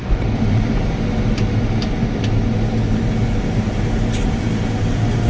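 Combine harvester running steadily while cutting soybeans: a low, even drone with a few faint ticks, breaking off for an instant near the end.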